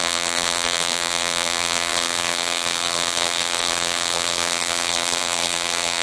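Browned ground breakfast sausage frying in a nonstick skillet, a steady, even sizzle.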